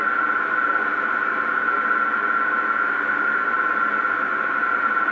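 A steady high-pitched whine over a hiss, from an old camcorder recording played back through a television speaker.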